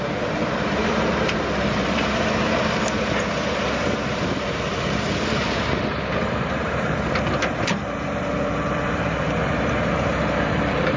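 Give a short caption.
Caterpillar tracked excavator's diesel engine running steadily under load while it digs dry soil, with a few sharp clanks from the bucket and arm.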